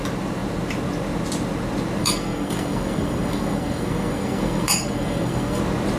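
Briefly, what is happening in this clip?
Utensil clinking lightly against a small ceramic bowl while marinade is spooned over vegetable kabobs on a metal sheet pan.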